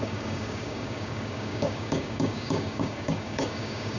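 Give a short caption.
Sharp taps and clicks of a hand tool knocking against a small mould holding a copper skull.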